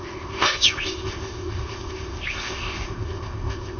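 Budgerigar giving a loud, high-pitched two-part chirp with quick pitch glides about half a second in, then a fainter short chirp about two and a half seconds in.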